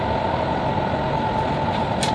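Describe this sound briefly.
Steady drone of a ship's machinery and ventilation heard from inside the ship, with a constant whine running through it. Now and then there are faint clicks from envelopes and banknotes being handled.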